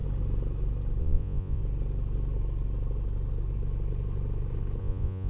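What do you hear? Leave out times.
Piston engine and propeller of a single-engine light aircraft running steadily at low power while taxiing, heard from inside the cockpit as a deep, even drone.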